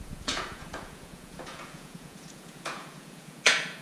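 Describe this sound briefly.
A handful of short, light swishes and taps.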